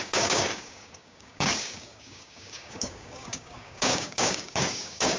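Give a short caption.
AR-15-style semi-automatic rifles firing.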